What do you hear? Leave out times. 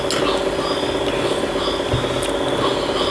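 A metal spoon and chopsticks clinking and scraping against a glass bowl of noodle soup during eating, with about a dozen light, irregular clinks. Under them runs a steady hum.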